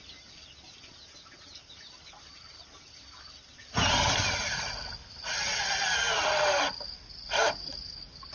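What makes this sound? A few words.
cordless drill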